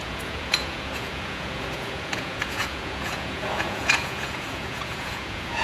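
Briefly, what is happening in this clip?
Iron plumbing pipes and fittings clinking and knocking as they are handled and screwed together.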